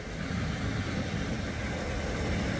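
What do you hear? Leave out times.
Sea surf breaking and washing up a sand-and-pebble beach.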